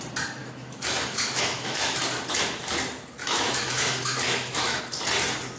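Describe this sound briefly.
Royal Deluxe ceiling fan starting up on an oversized 7.5 µF capacitor (stock is 3.5 µF): a steady motor hum with repeated whooshes of air from the blades that come quicker as it gathers speed. The larger capacitor drives it at a much higher speed than normal.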